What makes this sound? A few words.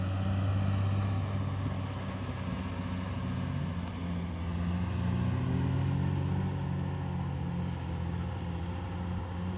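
truck engine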